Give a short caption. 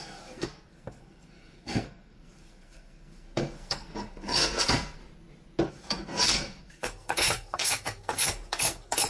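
Hand plane strokes on wood, cutting the recess for a boxwood boxing strip in a wooden plane body.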